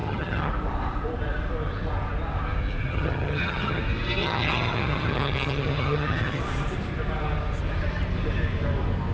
Silverstone Circuit, Towcester, UK - british motorcycle grand prix ... 2021
moto grand prix free practice four ... wellington straight ... dpa 4060s to MixPre3 ...
England, United Kingdom